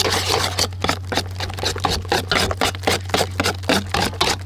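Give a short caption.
Wire whisk beating a thick batter in a large stainless steel bowl.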